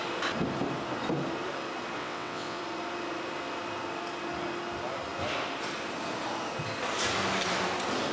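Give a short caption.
Factory-floor sound of plastic injection-moulding machines at work: a steady machine hum with several held tones, broken by frequent clacks and knocks.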